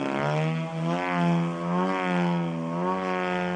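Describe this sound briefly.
DLA 64 twin-cylinder two-stroke petrol engine of a large radio-control Extra 260 aerobatic plane in flight.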